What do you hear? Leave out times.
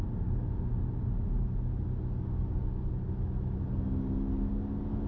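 Car interior driving noise: a steady low rumble of engine and road noise with an even engine hum.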